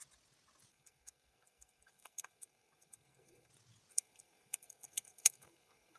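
Felt-tip marker working on paper: faint scattered ticks and scratches as the tip colours in, with one sharp click about five and a half seconds in.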